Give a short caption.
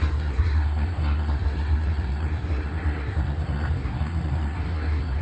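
Freight train of tank cars rolling past, a steady low rumble of steel wheels on rail.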